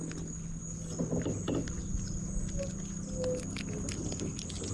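A steady high-pitched insect drone over a low steady hum, with scattered light clicks and knocks throughout.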